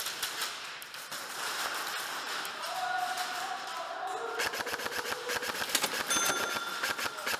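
Airsoft guns firing: rapid sharp clicks and snaps, much denser from about halfway through.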